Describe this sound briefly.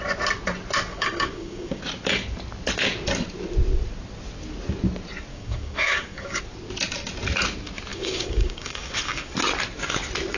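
Hands handling a small plastic doll, its fabric clothing and little plastic accessories: scattered light clicks, taps and rustles at irregular intervals.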